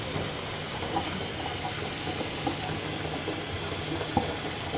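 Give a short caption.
A faucet runs steadily into a plastic tub that overflows into a stainless steel sink: an even hiss of pouring and splashing water, with a couple of brief ticks.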